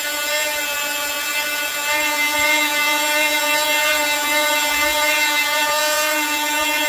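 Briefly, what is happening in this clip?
Wesco oscillating multi-tool running at a steady pitch as its blade carves wood.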